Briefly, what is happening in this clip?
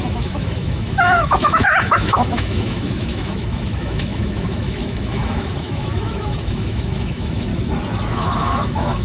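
Free-range chickens calling.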